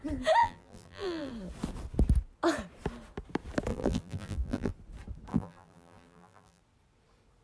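Women laughing, with rustling and knocking as a phone is jostled on a bed, and one heavy thump a little over two seconds in. The noises die away about six seconds in.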